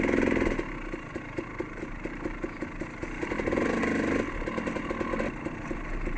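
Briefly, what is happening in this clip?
Enduro dirt bike engine running under way on a rocky trail, rising and falling with the throttle.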